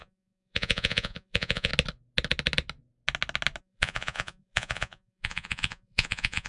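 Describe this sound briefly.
Typing on a Drop CSTM65 mechanical keyboard with Gateron Milky Yellow Pro linear switches and Cherry DS ABS keycaps.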